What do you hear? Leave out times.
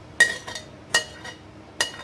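Spoon knocking and scraping against a porcelain plate as diced boiled potatoes are pushed off it into a bowl.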